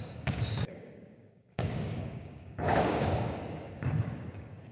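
A basketball bouncing on a hardwood gym floor: four sharp bounces, each echoing in the big hall, the loudest about two and a half seconds in. Sneakers squeak briefly on the floor.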